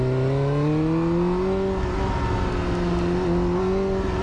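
Sport motorcycle engine running while riding. Its pitch rises over the first two seconds and then holds steady.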